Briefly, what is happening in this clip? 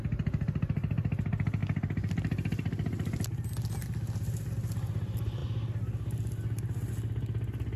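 A small engine idling with a steady low rhythmic hum.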